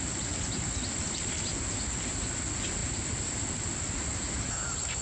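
Steady insect chorus, crickets holding one unbroken high note, over a constant low background rumble.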